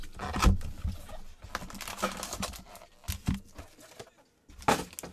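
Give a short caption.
Shiny foil trading-card pack wrapper crinkling and being torn open by gloved hands, in repeated bursts with short pauses.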